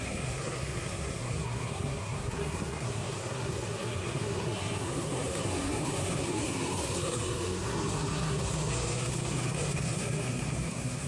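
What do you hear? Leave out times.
Road traffic going past.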